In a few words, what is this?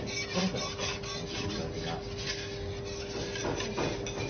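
spatula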